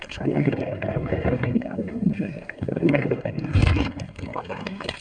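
Water bubbling and sloshing around an underwater camera, with dense crackles and low rumbling, then splashing as the camera breaks the surface; the sound dies away just before the end.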